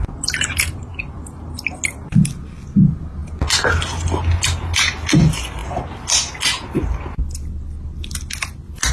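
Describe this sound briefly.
Close-miked eating of grilled fish: chewing, biting and lip smacks, with sharp clicks and knocks scattered throughout.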